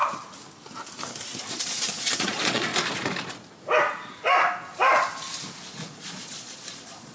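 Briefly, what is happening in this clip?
Dogs barking in short runs.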